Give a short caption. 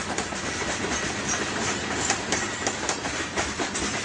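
Freight train of open-top gondola cars rolling past close by: a steady rumble of steel wheels on rail with rapid clickety-clack over the rail joints.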